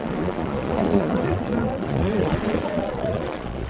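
Indistinct talk from people close by, over a steady background hiss of wind and sea.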